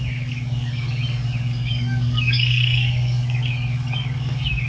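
Birds chirping faintly and repeatedly over a steady low hum.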